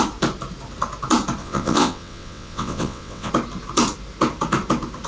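European hornet chewing wood fibre from a weathered painted surface with its mandibles: irregular dry clicks and crackles, some in quick pairs, with short pauses between.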